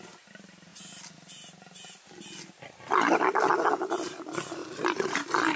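A pair of leopards growling loudly while mating, a rough snarling growl that starts about halfway through and lasts nearly three seconds.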